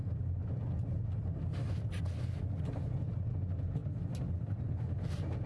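Rajdhani Express passenger coach running, a steady low rumble heard from inside the carriage, with a few faint clicks and rattles.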